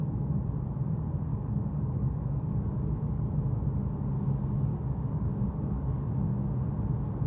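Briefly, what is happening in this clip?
Steady low road and engine noise of a car driving along, heard from inside the cabin.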